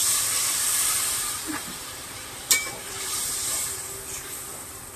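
Water poured into a hot kadai of fried spice paste, hissing and sizzling loudly at first and dying down over a few seconds. A single sharp clink comes a little under three seconds in.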